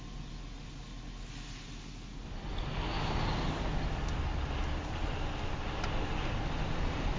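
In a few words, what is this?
car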